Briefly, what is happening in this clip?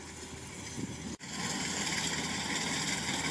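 Rice combine harvester running under load, its engine and threshing drum making a steady drone as it cuts and threshes standing rice.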